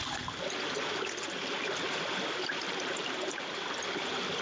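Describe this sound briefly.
Small rocky brook running and trickling over stones.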